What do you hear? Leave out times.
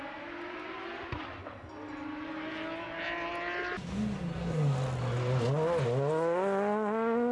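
Rally car engine at full throttle, climbing through the gears with quick upshifts.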